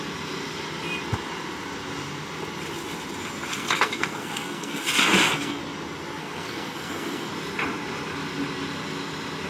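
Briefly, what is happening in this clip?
Doosan crawler excavator's diesel engine running steadily.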